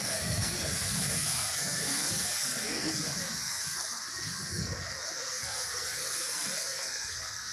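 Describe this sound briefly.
Steady high-pitched chorus of insects, such as crickets, from the reed bed, with faint, scattered low sounds underneath.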